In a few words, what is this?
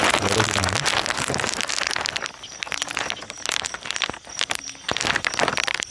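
plastic rustling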